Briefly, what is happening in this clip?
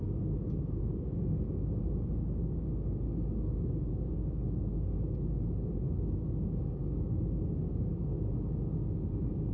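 Steady low cabin drone of an Airbus A320 in flight: engine and airflow noise, heard from inside the cabin by the wing.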